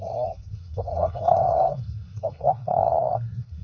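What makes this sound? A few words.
dove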